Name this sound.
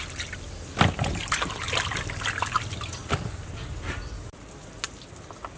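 vegetable preparation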